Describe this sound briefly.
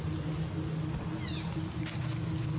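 Steady low hum of an engine running without change.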